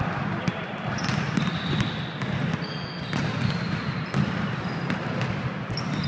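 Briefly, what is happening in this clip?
A basketball bouncing on a hardwood gym court, with sneakers squeaking as players run and cut. Sharp bounces come at irregular intervals.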